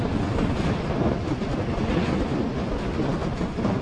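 Steady rushing wind and road noise from a Kymco KRV scooter cruising at about 109 km/h, with no clear engine note standing out.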